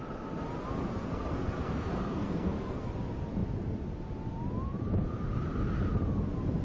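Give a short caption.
A siren wailing.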